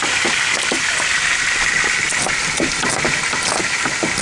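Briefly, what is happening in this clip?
Knife blades chopping on round wooden chopping blocks as long beans and other vegetables are cut: quick, irregular taps, several people chopping at once.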